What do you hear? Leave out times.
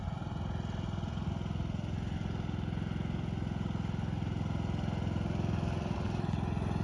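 Craftsman LT2000 riding lawn mower running with its blades cutting through tall timothy grass and clover.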